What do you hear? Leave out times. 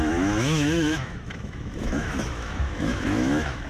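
Enduro motorcycle engine revving up and down again and again as the rider works the throttle along a rough dirt trail, with a brief drop in level at one point.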